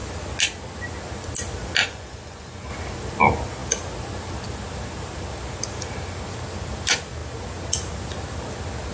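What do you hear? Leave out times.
Scattered sharp clicks and taps of a small precision screwdriver against plastic and metal phone parts during a phone teardown, about ten in all over a faint low hum.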